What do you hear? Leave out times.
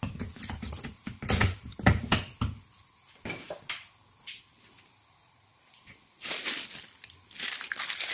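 Metal parts of a car's front strut assembly being handled: clicks and knocks of the top mount and coil spring, and a small plastic parts bag rustling.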